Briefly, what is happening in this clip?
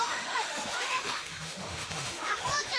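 Children splashing in a swimming pool, with children's high voices calling out over the water.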